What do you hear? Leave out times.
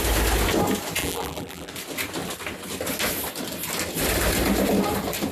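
Domestic pigeons cooing, several birds calling on and off in a small loft.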